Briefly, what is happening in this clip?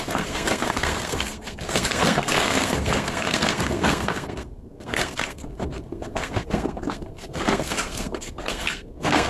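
Gele head-tie fabric crinkling and rustling as hands fold, pleat and tuck it, with a few brief pauses.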